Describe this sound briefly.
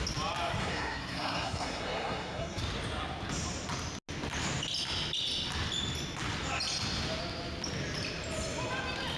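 Game sounds of a basketball game in a gym: the ball bouncing on the hardwood, sneakers squeaking, and players' indistinct calls and voices, all echoing in the large hall.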